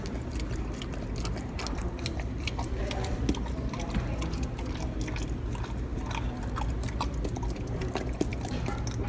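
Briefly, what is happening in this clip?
Boxer dog smacking its lips and licking with peanut butter in its mouth: a faint, irregular run of sticky wet clicks.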